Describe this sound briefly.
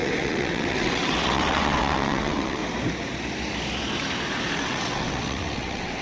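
Road traffic: cars and trucks passing close by one after another, each pass rising and fading.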